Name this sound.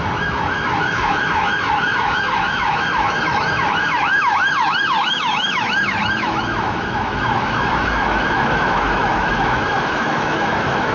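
police siren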